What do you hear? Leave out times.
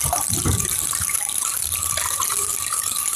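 Steady trickle of water falling from the spout of a tiered cement-and-sand waterfall fountain into the water of the bowl and basin below.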